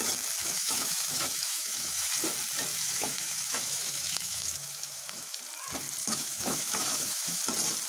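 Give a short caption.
Sliced onions and chillies sizzling in hot oil in a kadai while a metal perforated ladle stirs and scrapes them against the pan.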